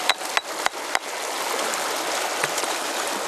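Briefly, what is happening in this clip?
Mountain stream rushing over rocks.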